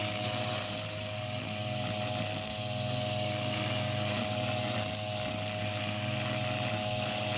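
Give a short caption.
Petrol brush cutter's engine running steadily with the throttle held, its nylon line head cutting grass.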